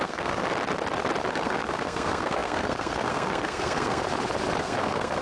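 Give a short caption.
Steady loud rush of a tow boat's motor running at speed, mixed with water spray hissing off a barefoot skier's feet and wind buffeting the microphone.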